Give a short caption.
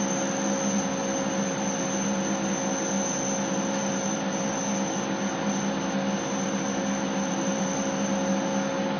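TIG welding arc on stainless steel, a fusion weld with no filler rod.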